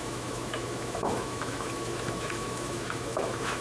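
Hands moving raw, oiled lamb shanks around in a metal roasting pan: faint soft handling noise with a few small clicks and light knocks, the sharpest about a second in and another near the end.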